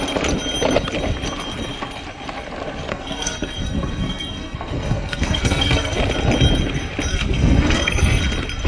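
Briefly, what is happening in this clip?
Mountain bike riding down a rocky dirt trail: tyres crunching over dirt and stones while the bike rattles and clatters over bumps. There are many short knocks throughout, over a steady rumble.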